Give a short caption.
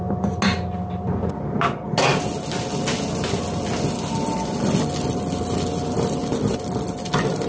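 A few sharp knocks of a utensil against a pan or bowl.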